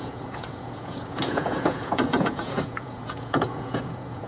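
A handful of faint clicks and scrapes as a rubber collet is twisted and tugged by hand on the hub of a new Ford water pump, stubborn to come off; the sharpest click comes about three and a half seconds in.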